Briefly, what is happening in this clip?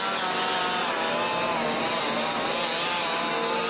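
Cat hydraulic excavator working: its diesel engine runs steadily under load while a whine rises and falls in pitch again and again as the boom, bucket and upper body swing and dig.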